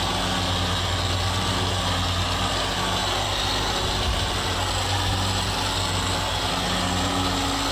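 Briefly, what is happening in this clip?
An engine idling steadily with a low hum.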